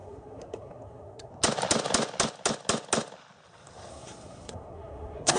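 AK-47 assault rifle firing on full automatic: a rapid burst of about ten shots starting about one and a half seconds in, then a second burst begins near the end.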